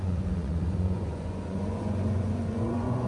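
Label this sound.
outboard motor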